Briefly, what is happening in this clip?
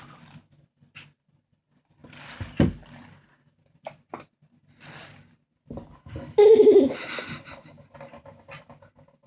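A toddler's breathy huffs and mouth noises, scattered through.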